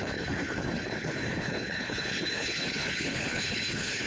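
Cessna 525A Citation CJ2's twin Williams FJ44 turbofan engines running at taxi power as the jet rolls along the ground. A steady high whine sits over a constant rushing hiss.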